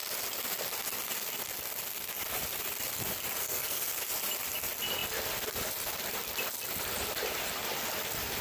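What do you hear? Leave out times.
Pork sizzling and crackling on a small charcoal grill over the steady rush of a mountain stream.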